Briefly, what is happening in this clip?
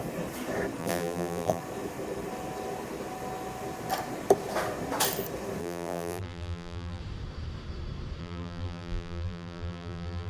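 Industrial robot arm working at a bolt rack.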